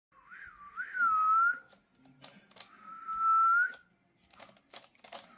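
Clear whistling in long notes, each about a second or more, held near one pitch and rising slightly at the end. The first note wavers up and down at its start; a third note begins near the end. Between the notes come a few short sharp clicks.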